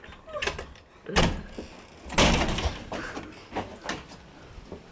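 A door being pushed open and knocked, with two loud bangs about a second apart, the second the loudest, then a few lighter knocks.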